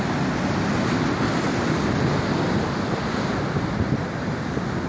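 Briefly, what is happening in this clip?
Heavy ocean surf.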